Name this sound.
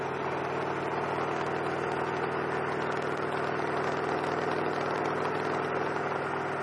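motorcycle engine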